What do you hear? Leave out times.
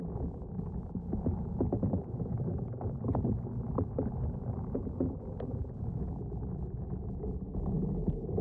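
Muffled underwater rumble and water movement with scattered knocks and scrapes as a manual pool vacuum head is pushed across the pool floor on its pole.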